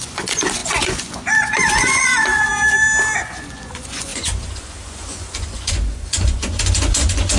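A rooster crows once, a call about two seconds long that ends on a held, level pitch. Later a low hum and a quick run of sharp clicks follow.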